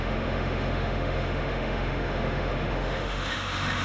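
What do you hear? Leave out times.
John Deere 2750's four-cylinder diesel engine running steadily while the tractor pulls a wheel hay rake, heard up close from on the tractor.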